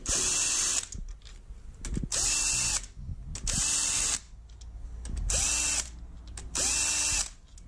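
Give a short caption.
Cordless power tool spinning a socket on a long extension in about twenty short bursts, each with a quick motor spin-up and wind-down, undoing the camshaft bearing-cap bolts on an EB three-cylinder cylinder head.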